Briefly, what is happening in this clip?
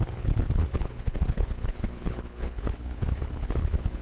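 Small quadcopter's electric motors and propellers picked up by its onboard camera microphone: a loud, distorted buzz and rumble, with constant crackling and popping from vibration and air buffeting.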